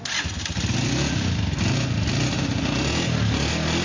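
A brand-new Honda CG 125 Special Edition's single-cylinder four-stroke engine starts on its electric starter, catching about half a second in, then runs loudly, its pitch rising and falling as the throttle is blipped.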